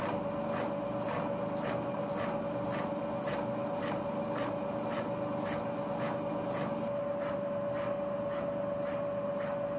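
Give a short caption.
Milling machine running a slitting saw through a metal shaft, cutting a spline groove.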